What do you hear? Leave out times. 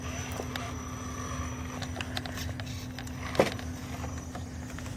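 RC rock crawler's electric motor and gearbox whining in short bursts as it climbs over rocks, over a steady low hum.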